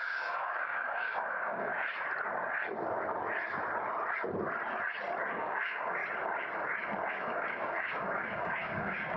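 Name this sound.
water flow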